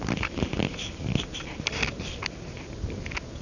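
Handling noise from a small handheld camera being moved about and covered: irregular rustles and sharp clicks against the microphone over a steady hiss, thinning out after about three and a half seconds.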